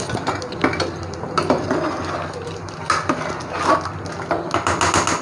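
Metal ladle stirring dal in an aluminium pressure-cooker pot and knocking against its rim: scattered clinks, then a quick run of taps near the end.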